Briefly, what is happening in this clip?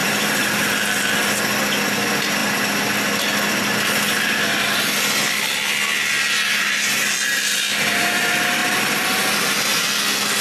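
Metal-spinning lathe running with a steady hum while a long hand-levered spinning bar is pressed against the rotating sheet-metal dome, giving a continuous scraping, hissing rub that swells and eases as the tool works the metal.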